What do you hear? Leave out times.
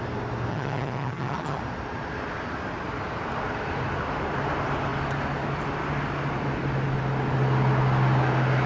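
Airbus A380 jet engines on final approach and landing: a steady rushing roar that swells as the four-engine jet passes close, mixed with road traffic noise.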